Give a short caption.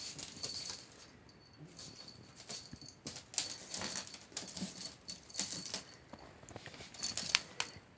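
Thin plastic strapping strips from flyer bundles rustling and clattering in irregular bursts as a kitten bats, bites and drags them across the floor.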